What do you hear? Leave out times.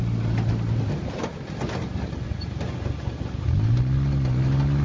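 Open off-road buggy's engine accelerating over and over on a bumpy dirt track.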